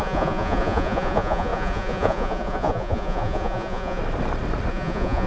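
Kawasaki Versys 650's parallel-twin engine running as the motorcycle rolls over loose steel-mill slag gravel, with scattered crunches and clicks from the stones under the tyres. Wind buffets the microphone.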